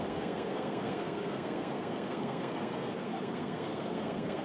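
New York City subway train running past the platform at close range, a loud, steady noise of the cars on the track.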